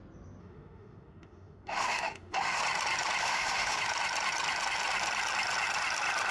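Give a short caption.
Kiwi battery-powered handheld sewing machine switched on.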